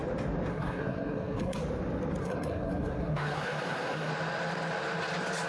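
Steady indoor background hum, like a fan or appliance running, with a small click about one and a half seconds in; the hum changes character abruptly about three seconds in, taking on a steadier humming tone.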